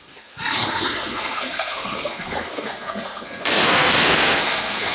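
Malachite DSP receiver playing empty-band static hiss on 160 m, with no stations on the frequency. The hiss steps up about half a second in, then surges louder for about a second near the end before settling back.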